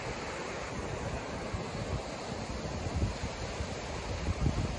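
A small mountain creek rushing over rocks and a little waterfall: a steady rush of water. A few low buffets of wind on the microphone stand out about three seconds in and again near the end.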